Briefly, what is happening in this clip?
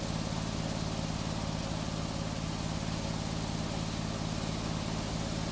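Antique circular sawmill running loud and steady under load as its big blade cuts through pine.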